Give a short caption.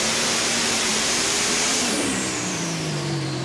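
Turbocharged diesel pulling tractor at full throttle with a high turbo whine.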